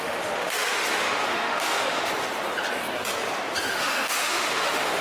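Badminton rackets striking a shuttlecock in a doubles rally: a loud jump-smash hit about a second in and another loud hit past four seconds, each ringing on briefly in the hall, with lighter strikes between.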